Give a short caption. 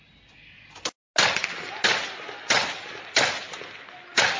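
Gunshots fired in quick succession.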